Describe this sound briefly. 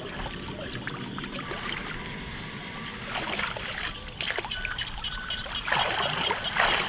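Shallow water trickling and flowing through a flooded rice-field channel, with irregular bouts of splashing and sloshing as a person wades and handles a net in the muddy water.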